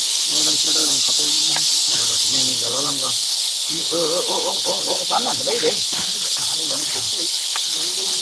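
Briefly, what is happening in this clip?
A steady, high-pitched insect chorus drones without a break.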